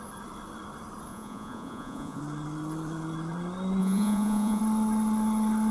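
Small brushed DC motor spinning a plastic blade, running with a steady whir. About two seconds in, its hum climbs in pitch over about two seconds as it speeds up, then holds steady and a little louder.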